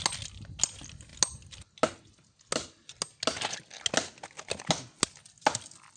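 Hard sea snail shells clicking and cracking in quick, irregular bursts as they are raked by hand and struck with a claw hammer on rock.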